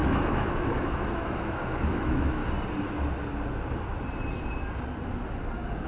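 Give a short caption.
MTR M-train electric multiple unit running at speed through a tunnel, heard from inside the carriage.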